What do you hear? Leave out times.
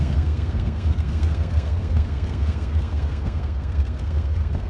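Heavy rain falling on a car's roof and windshield, heard from inside the cabin over the low hum of the engine and road.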